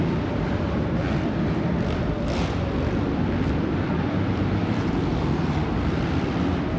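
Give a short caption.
A pack of motocross bikes racing around an indoor dirt track, their engines revving and merging into one loud, continuous drone that echoes through the arena hall.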